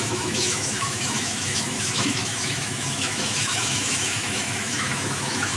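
A bathroom sink faucet running a thin stream into the basin, faint and steady.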